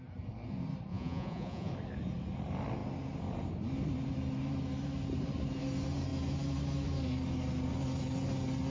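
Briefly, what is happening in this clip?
Honda ATC250R three-wheeler's two-stroke single-cylinder engine running at steady high revs, growing louder as it comes closer.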